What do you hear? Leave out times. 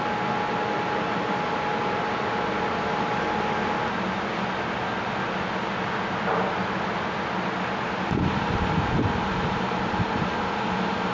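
Steady outdoor background hum and rush.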